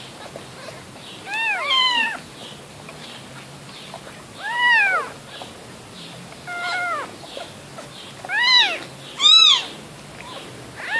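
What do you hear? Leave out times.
Young kittens mewing over and over.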